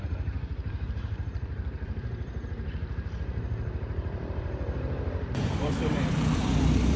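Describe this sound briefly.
A motorbike engine idling close by with a steady, even low chug.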